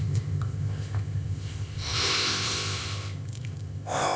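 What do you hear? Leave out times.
A man takes two long, heavy breaths.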